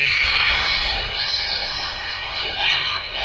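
Gymnasium scoreboard horn sounding a long steady note that cuts off about half a second in, the signal ending the break before the fourth quarter. Then the murmur of the crowd in the gym.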